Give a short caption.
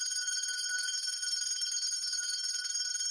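Small brass hand bell (puja ghanti) rung rapidly and without pause during aarti.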